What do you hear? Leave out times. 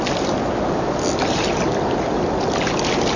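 Hooked wels catfish splashing and rolling at the water's surface beside a boat, a few short splashes over steady water and wind noise.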